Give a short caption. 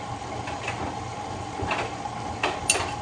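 Bosch Serie 8 front-loading washing machine mid-wash.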